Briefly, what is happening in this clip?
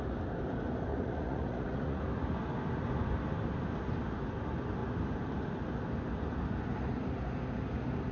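313 series electric multiple unit running at speed, heard from the front of its motor car: a steady rumble of wheels on rail with a faint steady hum.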